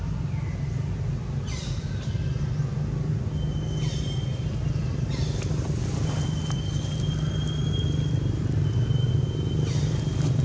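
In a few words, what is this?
animal calls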